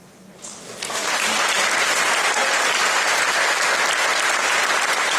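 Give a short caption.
Audience applauding.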